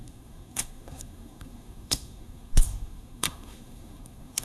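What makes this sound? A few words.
slime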